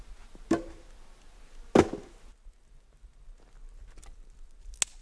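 Chunks of firewood knocking as they are set down by the fire pit, two wooden knocks with the louder one about two seconds in. A single sharp click near the end.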